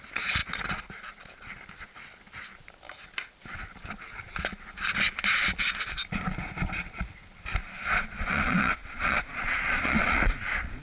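Close handling noise from an action camera being moved about: rubbing and knocks right at the microphone, with irregular short breath-like rushes of air, busier in the second half.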